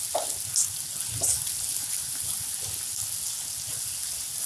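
Chopped onions, ginger-garlic paste and green chillies sizzling in hot oil in a non-stick pan as they are stirred with a spatula. A steady hiss, with a few short scrapes of the spatula against the pan in the first second and a half and one more near the end.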